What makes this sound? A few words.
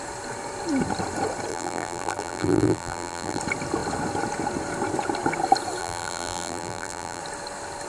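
scuba bubbles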